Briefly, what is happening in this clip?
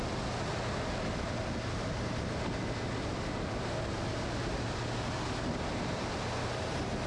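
Motorcycle engine running steadily at road speed, mostly buried under heavy wind rush on the microphone.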